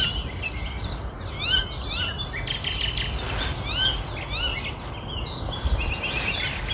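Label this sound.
birds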